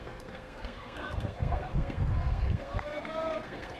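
Several voices of players and spectators calling out across a softball field, overlapping and unintelligible, with a few low rumbles between about one and three seconds in.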